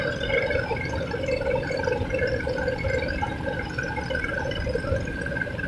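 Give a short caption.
Seawater lapping and gurgling among shoreline rocks, over a steady faint hum, with a couple of brief low thumps.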